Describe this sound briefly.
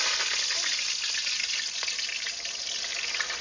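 Chopped garlic hitting hot mustard oil in a steel kadhai and sizzling loudly as it fries for the tadka.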